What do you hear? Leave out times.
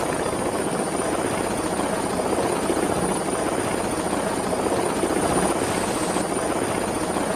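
Helicopter rotors and engine running steadily, with a thin high whine above the rotor noise.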